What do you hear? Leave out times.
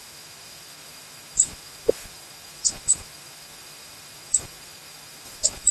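Computer mouse clicking: about seven short, sharp clicks at uneven intervals, some in quick pairs, against near silence.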